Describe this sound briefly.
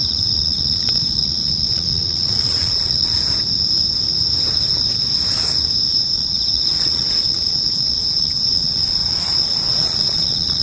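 Insects trilling in a steady, unbroken high-pitched drone, with a few faint clicks here and there.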